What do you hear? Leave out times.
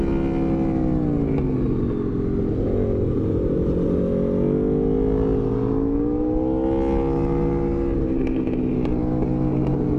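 Aprilia RSV4 Factory's V4 engine pulling through a run of bends.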